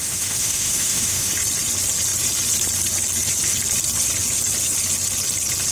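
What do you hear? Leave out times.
Floured black sea bream trimmings deep-frying in a pan of hot oil: a loud, steady sizzle.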